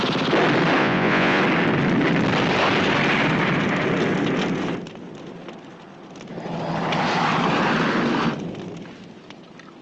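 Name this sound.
helicopter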